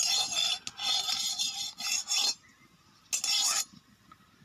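Metal spatula scraping around the inside of an empty wok: several scrapes in a row, a pause, then one more short scrape.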